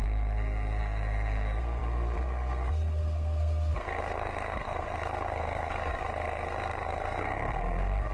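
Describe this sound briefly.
Kicker Comp C 12-inch car subwoofer (44CWCD124) playing free air, with no enclosure, through a test-tone mix from 26 to 52 Hz.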